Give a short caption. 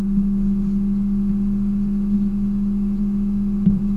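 A steady low electrical hum in the recording.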